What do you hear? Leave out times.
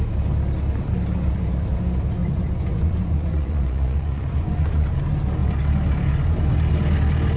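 Inside the cab of a 1994 Mahindra jeep driving slowly over a rough dirt track.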